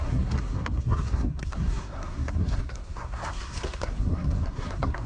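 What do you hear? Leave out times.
Wind buffeting the microphone over open water, with irregular splashes, slaps and knocks as a gill net full of mullet is handled in a small wooden boat.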